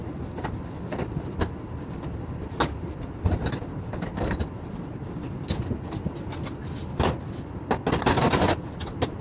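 Scattered light taps and clicks from cleaning a stainless steel gas stovetop by hand, with a denser run of rustles and knocks about seven and a half seconds in as a fabric cover is spread over the stove.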